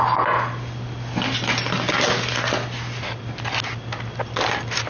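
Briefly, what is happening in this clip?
Metal chopsticks clicking and tapping against ceramic bowls as food is served out of an aluminium foil tray.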